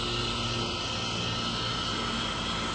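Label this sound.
heat gun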